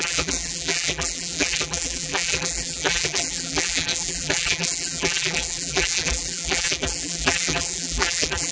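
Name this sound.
air pump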